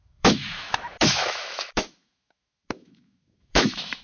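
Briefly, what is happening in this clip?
A quick edited run of about six loud gunshots, each a sharp crack with a short rolling tail, several cut off abruptly by the edit.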